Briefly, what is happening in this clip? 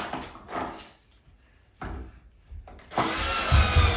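Cordless drill driving screws into a plastic ride-on toy during assembly.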